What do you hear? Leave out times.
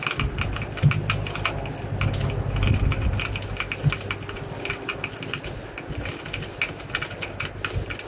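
A new NGK spark plug being threaded by hand into the cylinder head of a Suzuki Hayabusa, with faint, scattered light clicks and ticks of metal parts being handled, over a faint steady hum.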